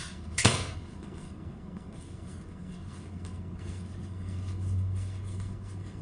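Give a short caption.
Crisp, sharp clicks and snaps in four short flurries of two to six each, from stiff tropical leaves being rolled, looped and shaped by hand. A faint low hum lies underneath.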